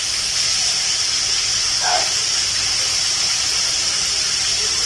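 Pork slices frying in hot oil in a steel wok, a steady sizzle.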